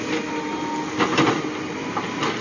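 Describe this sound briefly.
CAT tracked excavator's diesel engine running steadily, its note shifting as it works.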